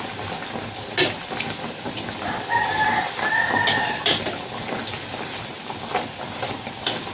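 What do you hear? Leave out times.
Breaded risoles deep-frying in a wok of oil: a low steady sizzle, with scattered sharp taps and clicks as the pieces are turned over.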